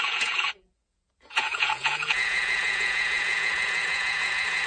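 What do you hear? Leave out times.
Toy washing machine's small electric motor spinning the plastic drum.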